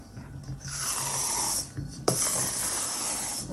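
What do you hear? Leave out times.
Plastic bowl scraper folding thick chocolate macaron batter in a stainless steel bowl: wet scraping and squelching as the batter is pressed and dragged against the bowl's side.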